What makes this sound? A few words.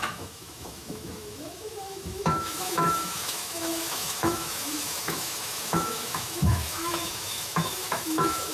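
frying food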